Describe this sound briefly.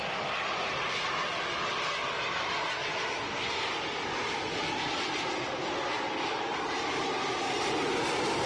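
Blue Angels F/A-18 Hornet jets passing, their twin General Electric F404 engines making loud, continuous jet noise.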